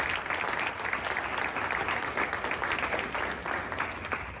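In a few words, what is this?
applause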